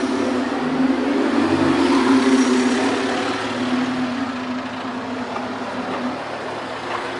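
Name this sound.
traffic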